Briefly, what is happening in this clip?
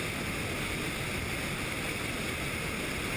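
Steady rushing noise of a helicopter in flight, engine and rotor mixed with wind over the microphone, unchanging throughout.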